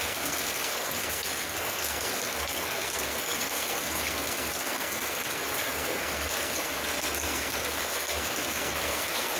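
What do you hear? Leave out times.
Steady rain: an even hiss with the patter of individual drops.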